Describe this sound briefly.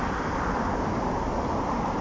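Steady rush of road traffic heard while cycling.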